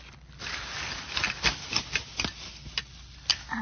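Plastic-packaged craft supplies and paper packs crinkling and rustling as they are handled and shuffled. Irregular sharp clicks and taps run through the rustling.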